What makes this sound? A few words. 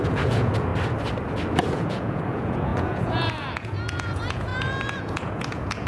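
tennis ball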